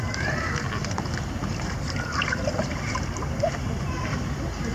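Water splashing and sloshing as long-tailed macaques swim and paddle in a pool, with scattered small splashes and drips. Under it a steady low rumble of wind on the microphone, and a few brief high chirps.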